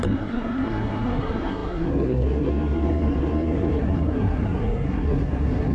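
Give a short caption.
Kawasaki Ninja ZX-10R's inline-four engine running under way as the bike is ridden, with wind noise over the mic.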